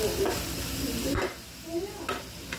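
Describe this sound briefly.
Pork pieces sizzling in a frying pan over high heat while a wooden spatula stirs and scrapes against the pan with many small knocks.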